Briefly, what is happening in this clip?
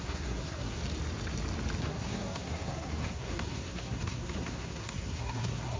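Water trickling and pouring steadily.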